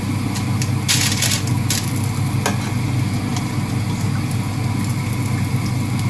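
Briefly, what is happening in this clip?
Hot oil frying in a pan, a steady sizzle over a low rumble.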